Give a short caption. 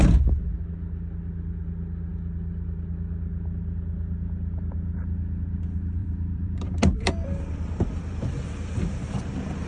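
Ford Transit's 2.0-litre four-cylinder diesel idling steadily, heard from inside the cab. A few light clicks and knocks come over it.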